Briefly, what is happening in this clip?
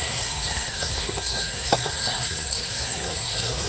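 Outdoor pond-side ambience: a low rumble of wind on the microphone under a steady high-pitched tone.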